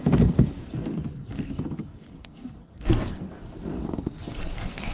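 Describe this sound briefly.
Handling noise in a plastic fishing kayak: several hard knocks and thumps of rod, reel and gear against the hull.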